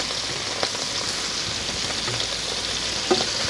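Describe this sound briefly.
Fresh scallops searing in hot butter in a pan: a steady sizzle with a few faint pops.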